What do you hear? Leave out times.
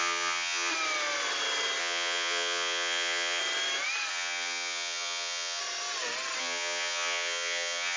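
Oregon CS1500 18-inch electric chainsaw cutting through a log, its motor whine dipping and recovering in pitch as the chain bites.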